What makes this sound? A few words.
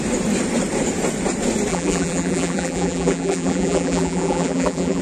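train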